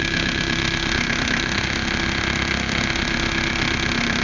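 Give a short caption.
VW T4 1.9 TD (ABL) four-cylinder turbodiesel running.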